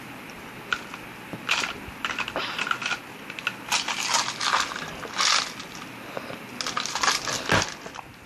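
Close-miked eating sounds from a person eating lasagna: wet chewing and mouth noises with scattered small clicks and crinkles. One sharp click about seven and a half seconds in is the loudest sound.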